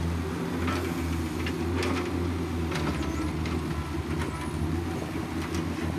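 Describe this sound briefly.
Caterpillar hydraulic excavators' diesel engines running steadily under load while digging dirt and loading a dump truck, with a few short sharp clanks from the bucket and the truck bed as it is loaded.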